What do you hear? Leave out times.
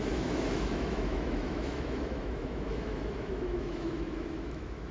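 R46 subway train pulling into an underground station: a steady loud rumble of steel wheels on rail that eases off as the train slows, with a falling whine as it brakes.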